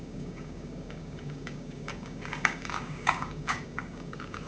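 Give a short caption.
Card pieces of a 3D puzzle being handled and pressed into place.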